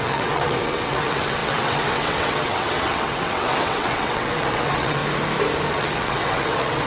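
Cordless stick vacuum cleaner running steadily, its motor giving a steady rushing noise with a thin high whine, as it is pushed over a tile floor.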